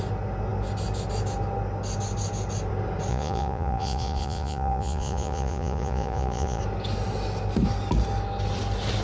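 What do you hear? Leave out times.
Steel knife blade stroked by hand across a Venev F800 diamond sharpening stone: runs of short, faint scraping strokes with brief pauses between them, over a steady faint hum.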